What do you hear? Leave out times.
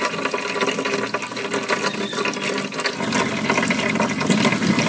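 Water being drained out of a small glass tank through a hose, running and trickling steadily.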